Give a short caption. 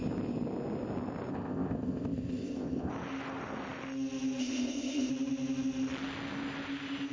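Multirotor drone's brushless motors and propellers whining, picked up by the onboard camera with rushing air noise over the microphone.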